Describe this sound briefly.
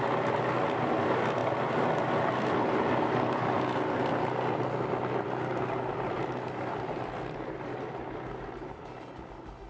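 50-litre bowl cutter running at high speed, its knives and rotating bowl chopping meat batter into a fine emulsion for frankfurters: a steady, dense mechanical whir.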